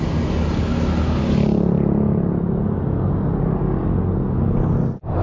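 Steady low rumble of wind buffeting the microphone while riding downhill. A high hiss fades out about one and a half seconds in, and the sound cuts out for an instant about five seconds in.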